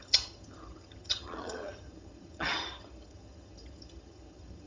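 Close-miked wet eating sounds: a few sharp mouth clicks and smacks, with a longer, louder smack about two and a half seconds in, as a person chews sauce-soaked potatoes.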